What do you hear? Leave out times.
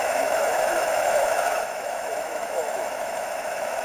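Steady hiss from an amateur radio receiver, a band of noise strongest in the lower middle of the voice range, with no clear signal standing out.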